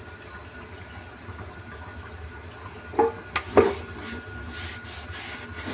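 A few sharp knocks on a plastic sink drain trap, about three to three and a half seconds in, followed by rustling as hands work the pipe fittings, over a faint steady hum.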